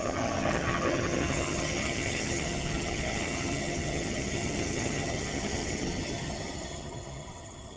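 Freight train passing at speed: a diesel locomotive's engine drone, loudest about a second in, then the steady rumble of its tank wagons rolling over the rails, fading as the train moves away.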